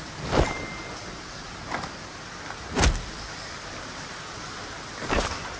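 Four quick whooshes of cloth swung and flung through the air, a second or two apart, the third the loudest, over a steady background hiss.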